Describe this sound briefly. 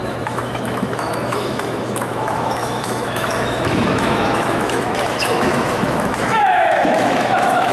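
Ping-pong balls ticking on tables and paddles over a steady hubbub of chatter in a table tennis hall.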